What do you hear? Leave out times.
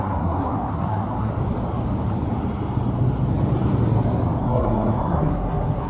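Steady road traffic noise.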